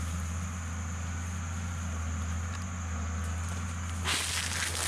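A steady low hum, then, about four and a half seconds in, a loud crackling rush of leaves and branches snapping as the roped wild Asian elephant tears at the undergrowth.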